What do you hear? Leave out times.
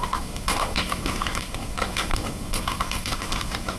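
Typing on a computer keyboard: a run of irregular keystrokes.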